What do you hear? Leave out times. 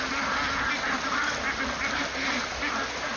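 A flock of domestic ducks quacking together without a break.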